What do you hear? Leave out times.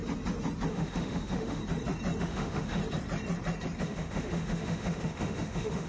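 Steam traction engine working hard under the load of a large plow, its exhaust chuffing in a fast, steady beat.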